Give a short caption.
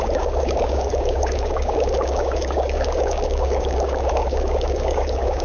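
Running water: a steady, even rush over a low steady hum.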